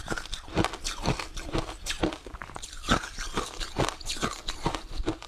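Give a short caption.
Close-up crunching and chewing of mouthfuls of shaved ice, a dense run of sharp crackles.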